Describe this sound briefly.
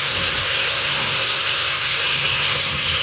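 Angle grinder with a cutting disc slicing into the steel chuck of a DeWalt cordless drill to free a seized chuck.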